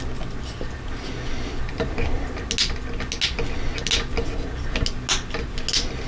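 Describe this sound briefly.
Yora 3018 plastic cable drag chain clicking under the fingers.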